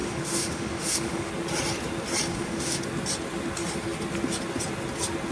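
Felt-tip marker scratching on paper in short, irregular colouring strokes, about two a second, faint.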